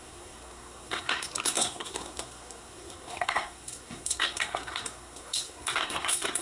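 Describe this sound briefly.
Small metal tools clinking and clicking against each other and the drawer as they are picked through by hand in an open tool chest drawer, in short bursts of sharp taps.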